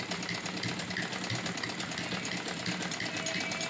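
Sewing machine stitching a seam, a steady rhythmic clatter of about four stitches a second.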